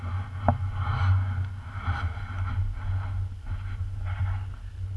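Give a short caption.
Handling noise from a moving camera.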